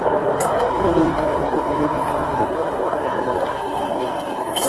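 Steady rolling and wind noise of a 2018 RadRover electric fat-tyre bike being ridden, with a faint hum from about half a second to two seconds in.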